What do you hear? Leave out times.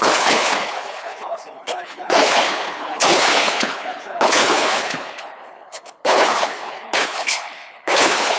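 Bushmaster AR-15 semi-automatic rifle firing .223/5.56 mm rounds.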